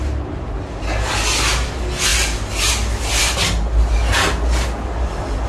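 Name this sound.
tile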